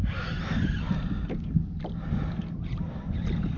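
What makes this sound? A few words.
wind, kayak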